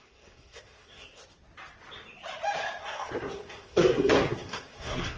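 Steel trowel scraping and scooping cement mortar from a bucket and spreading it on a tile, with small clicks and scrapes and one loud scrape and clatter about two-thirds in.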